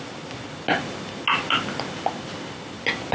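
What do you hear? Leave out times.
Scattered sharp taps and clicks, some in quick clusters, from a person signing: hands striking each other and the chest.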